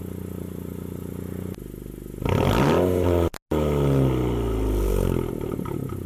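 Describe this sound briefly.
2021 Honda Civic hatchback Sport's 1.5-litre turbo four-cylinder, heard at the twin tailpipes through a muffler and resonator delete, idling and blipped several times; each rev rises sharply and falls back slowly to idle.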